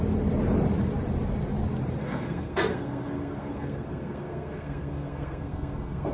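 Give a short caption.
Steady low mechanical rumble with a hum.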